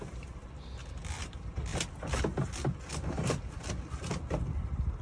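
Irregular scraping and clicking as a lobster is worked loose inside a hoop net, over a steady low rumble.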